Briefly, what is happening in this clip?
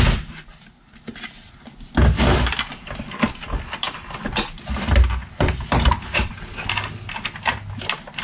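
A lithium battery being handled and set into the opened plastic case of a jump-starter box.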